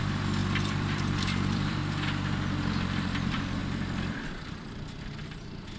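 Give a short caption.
Fendt 415 Vario tractor's six-cylinder diesel engine running steadily under load while pulling a reversible plough.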